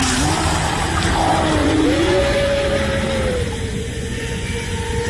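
Fast electric RC speedboat running on the water, its motor whining in a pitch that dips near the start, rises sharply about two seconds in, then holds steady as the boat runs on, over a steady hiss of spray and water.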